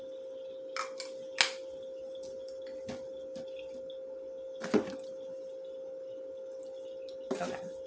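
A few knocks and taps as body mist bottles are handled and picked up, the sharpest about one and a half seconds in and about five seconds in, over a steady high-pitched hum.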